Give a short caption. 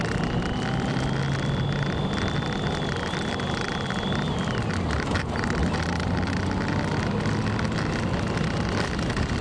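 Motorcycle engine running under way, heavily overlaid by wind rushing over the microphone.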